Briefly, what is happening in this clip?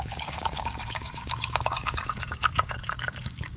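Drink being mixed in a glass over a large ice ball: a few clinks.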